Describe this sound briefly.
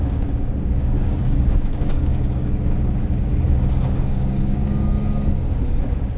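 Cabin sound of a MAN Lion's City A20 NL low-floor city bus under way: its rear-mounted diesel engine and road rumble run steadily.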